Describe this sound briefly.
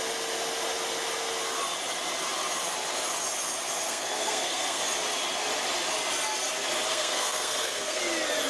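Handheld circular saw cutting decking boards in two long runs. Each run starts with the motor spinning up in a short rising tone, holds loud and steady through the cut, and ends with a falling whine as the blade winds down.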